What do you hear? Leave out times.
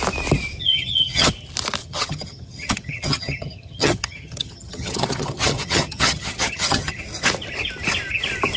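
Someone moving through forest undergrowth: irregular rustling, cracking and snapping of leaves and twigs.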